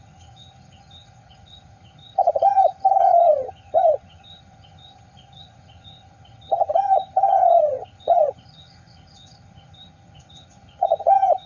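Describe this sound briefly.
Spotted dove cooing.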